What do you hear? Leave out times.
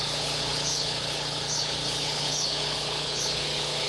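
HTS DC induction heating machine running: the motor spins an iron billet in the superconducting magnet's field, giving a steady hum.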